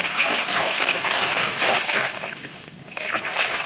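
Water splashing as a hand swishes a small plastic toy bus back and forth in shallow water to wash the mud off it, in a quick run of splashes with a brief lull about two-thirds through.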